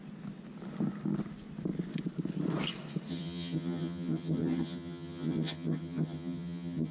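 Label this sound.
boat knocks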